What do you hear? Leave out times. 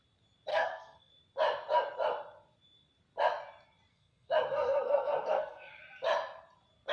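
A dog barking repeatedly, in short bouts of a few barks each with brief pauses between them.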